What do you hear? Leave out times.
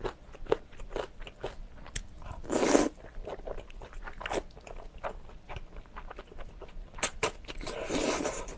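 Close-miked mouth sounds of a person eating jjajangmyeon (black bean sauce noodles).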